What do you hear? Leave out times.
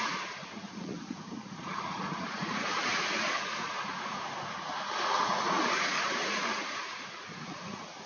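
Small sea waves breaking and washing up a sandy beach.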